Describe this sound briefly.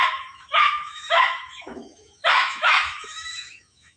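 A dog barking repeatedly.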